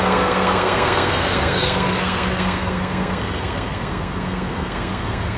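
South Western Railway Class 444 Desiro electric multiple unit rolling into the platform, wheels running on the rails with a steady low hum from the traction equipment. The sound eases off slightly as the train slows.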